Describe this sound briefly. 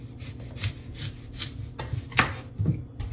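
Kitchen knife cutting through Korean radish on a wooden cutting board: irregular sharp knocks of the blade hitting the board, some louder than others.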